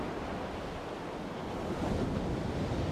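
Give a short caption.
Surf washing onto a beach with wind buffeting the microphone.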